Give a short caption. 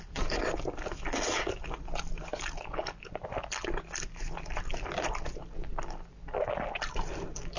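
Close-miked biting and chewing of cooked meat: a run of irregular wet smacks and crunchy clicks from the mouth.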